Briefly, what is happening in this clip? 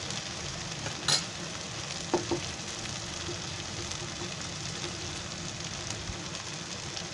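Oil sizzling in a pan of onion-tomato masala, with cumin seeds just added to it: a steady frying hiss.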